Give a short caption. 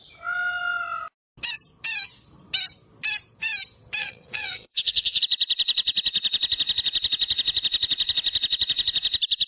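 A run of different animal calls, one after another. Short sharp calls come first.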